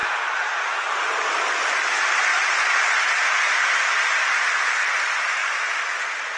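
Steady roar of crowd noise, swelling around the middle and fading toward the end.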